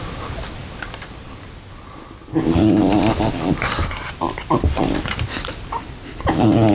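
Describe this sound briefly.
Dog growling in play while mouthing and wrestling a person's hand.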